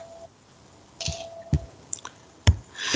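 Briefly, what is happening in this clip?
Several faint, sharp computer mouse clicks at irregular intervals.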